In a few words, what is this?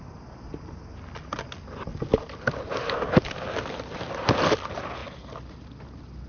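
rustling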